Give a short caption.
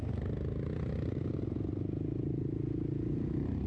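Sport quad's single-cylinder four-stroke engine running under way, mostly steady, with the revs swinging up and down a few times.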